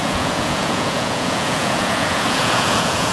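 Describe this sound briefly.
Baltic Sea surf washing onto a sandy beach, a steady rush of breaking waves, with wind buffeting the microphone.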